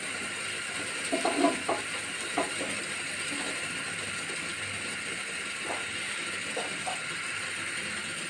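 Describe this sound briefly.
Wooden spatula scraping and knocking against a frying pan as a thin pancake is worked loose and lifted out.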